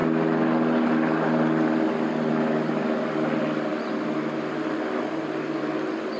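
Steady motor drone with a low, even hum of several tones, slowly fading away.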